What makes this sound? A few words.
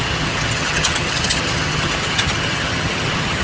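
paper handling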